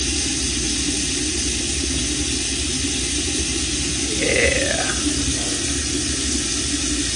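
Steady, even hiss of running water or a fan, with one faint short sound about four and a half seconds in.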